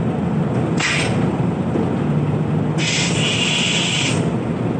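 Compressed air hissing from a tractor-trailer's air brake lines as the air hoses are coupled: a short burst, a longer burst of about a second and a half, then another short one at the end, over a low steady rumble.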